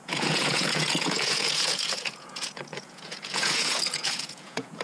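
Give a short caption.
Loose Lego bricks clattering as a bin of them is rummaged through: three long spells of rattling, with a few single sharp clicks in between.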